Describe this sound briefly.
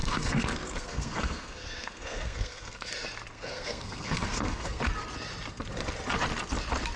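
Full-suspension 29er mountain bike (a Giant Reign Advanced Pro 29) riding down a rough dirt and rock trail: tyres running over dirt and stones with a constant rattle and frequent sharp knocks from the bike, louder in bursts over rougher ground.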